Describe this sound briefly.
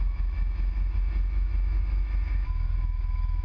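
Motorcycle engine running steadily at road speed under a heavy low rumble.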